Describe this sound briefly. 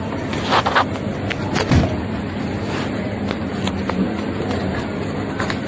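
Origami paper rustling and crinkling faintly as it is folded and creased by hand on a desktop.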